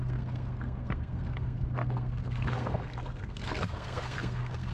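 River water sloshing against riprap rocks, with a louder splash about three and a half seconds in as a small blue catfish is dropped back into the water. A steady low hum runs underneath.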